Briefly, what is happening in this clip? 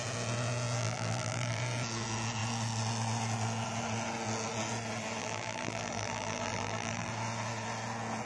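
Vectorfog pulse-jet thermal fogger running continuously, a loud steady low drone while it pumps out insecticide fog for mosquito control.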